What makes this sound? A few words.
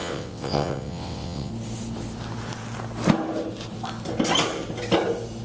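chiropractic table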